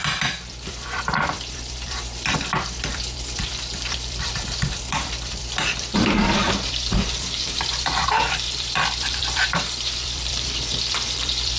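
A frying pan sizzling with a steady hiss, hot and about ready for frying. Over it, a knife taps and scrapes in a small ceramic cup as garlic butter is stirred and spread on a bun, with a longer scrape about five and a half seconds in.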